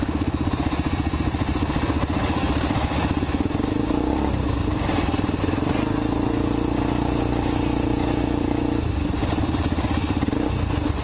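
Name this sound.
ATV engine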